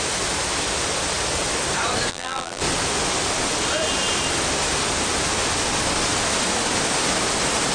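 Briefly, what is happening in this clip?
Artificial waterfall fountain pouring down a stone wall: a steady rush of falling water.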